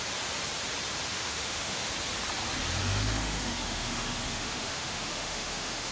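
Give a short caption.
Steady rushing water of a waterfall, an even hiss-like roar.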